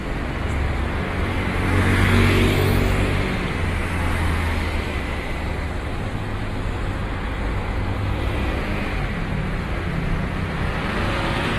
walking on the Road, Sound various shops and restaurants, Traffic Sound
Please turn up the volume
Binaural recordings, Zoom H4n+ Soundman OKM II
Hualian City, Hualien County, Taiwan